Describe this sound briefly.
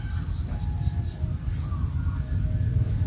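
Outdoor ambience: several birds chirping and calling, with many short high chirps, over a steady low rumble.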